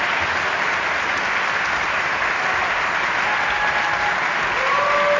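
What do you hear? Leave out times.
A large audience applauding steadily, with cheers and shouts rising above the clapping now and then.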